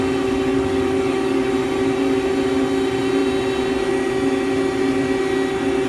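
Lathe running with its coolant spraying: a steady machine hum with several fixed tones.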